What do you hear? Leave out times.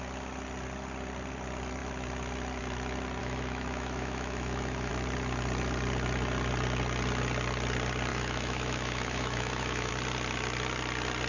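Straight-piped Ford 7610 tractor's four-cylinder turbo diesel running at a steady pace while pulling a 10 ft level bar over tilled soil.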